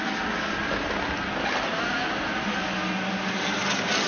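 Engine of an IndyCar, a Honda V8, running at low revs as the car pulls into its pit box and stops, over a steady drone of race cars.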